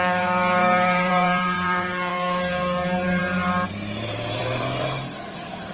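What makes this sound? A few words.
truck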